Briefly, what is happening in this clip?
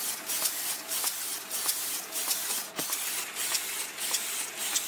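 Fully automatic small paper bag making machine running.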